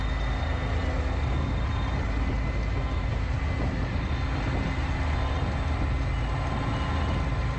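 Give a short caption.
John Deere 8430 tractor's six-cylinder turbo-diesel engine running under load as the tractor drives.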